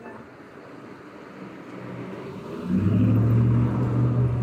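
Automated side-loader garbage truck's engine revving up sharply about three seconds in to a steady low drone, as its hydraulic arm lifts a wheelie bin and tips it into the hopper.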